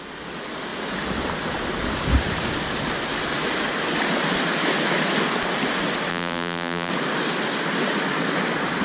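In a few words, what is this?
river rapids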